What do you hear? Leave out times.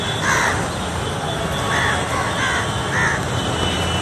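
Crows cawing repeatedly, a string of short caws spread through, over a steady low rumble of background noise.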